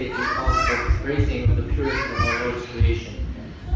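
Speech: a man's voice reading aloud, joined twice by a child's higher voice, about half a second in and again at two seconds.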